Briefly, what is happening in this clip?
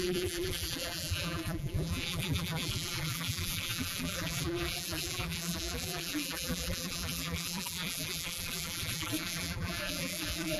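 Foam applicator pad rubbing back and forth in quick, continuous strokes over the textured black plastic of a car's rear bumper, working in a trim-restorer dressing.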